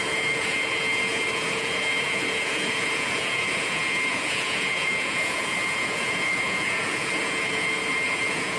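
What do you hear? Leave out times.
SHXJ1800 CNC single wire saw cutting a stone block: the diamond wire runs steadily through the cut under water spray, a continuous hiss with a steady whine held at several pitches.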